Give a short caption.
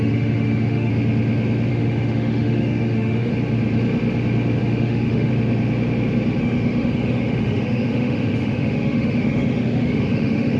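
Mercedes-Benz OM906hLA six-cylinder diesel of a Citaro O530 city bus running, heard from inside the passenger cabin.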